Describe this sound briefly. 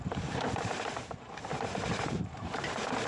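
Sewer inspection push camera's cable being fed down the line.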